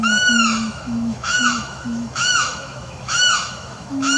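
A limpkin calling: a series of short, pitched cries about one a second, each rising then falling in pitch.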